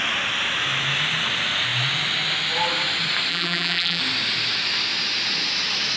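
Steady hiss, with faint low murmurs coming and going underneath.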